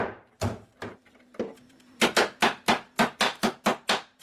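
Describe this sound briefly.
Hammer driving the nails of carpet tack strips into wooden stair treads.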